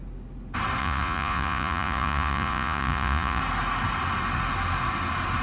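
Car radio tuned to an FM frequency where no station comes in clearly, giving steady static hiss through the speaker. The hiss starts about a second in, after a brief muted moment, over a low steady hum.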